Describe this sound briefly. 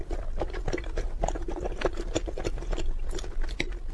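Close-miked eating sounds: wet chewing and lip smacks over soft, syrup-soaked buns.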